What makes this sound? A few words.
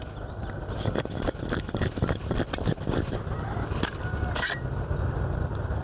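cocktail shaker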